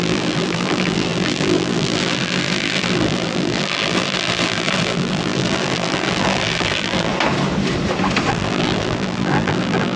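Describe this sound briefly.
Steady wind hiss.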